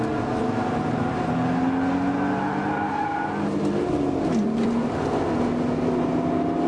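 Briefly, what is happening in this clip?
BMW Z3 2.8's straight-six engine heard from inside the cabin under hard acceleration, its pitch climbing in long rising sweeps and dropping sharply several times at gear changes, over steady road and wind noise.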